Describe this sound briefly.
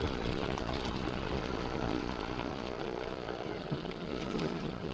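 Mountain bike rolling over stone steps and cobbles, its tyres, suspension and frame rattling on the stones.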